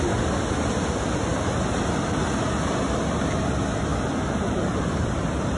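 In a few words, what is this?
water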